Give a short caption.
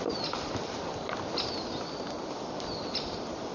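A few light wooden knocks as split firewood is handled and a piece is stood upright on a chopping block.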